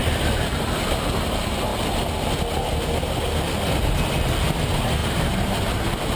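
Honda ST1300 V4 touring motorcycle at highway speed: steady wind rush over the camera mount mixed with engine and tyre noise.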